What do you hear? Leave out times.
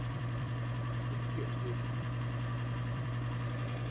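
Gas furnace running: a steady low motor hum with no change in pitch or level.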